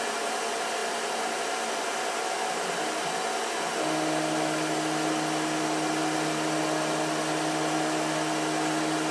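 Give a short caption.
Denford Orac CNC lathe running a program with no cut being taken: the spindle motor runs with a steady whir throughout.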